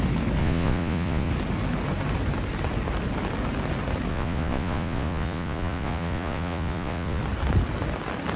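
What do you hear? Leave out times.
Heavy typhoon rain falling and splashing on surfaces as a steady, even hiss.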